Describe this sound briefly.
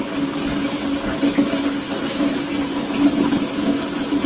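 Kitchen faucet running steadily into a plastic bucket, filling it.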